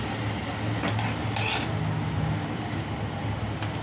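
Metal spoon scraping and clinking against a metal pot as thick dal is scooped out into a serving bowl, with two sharp clinks between one and two seconds in. A steady low hum runs underneath.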